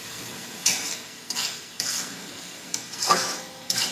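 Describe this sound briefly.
Metal spatula scraping and stirring food in a large steel wok, in several short strokes, over a steady sizzle of frying.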